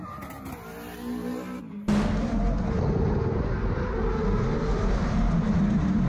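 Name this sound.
drift car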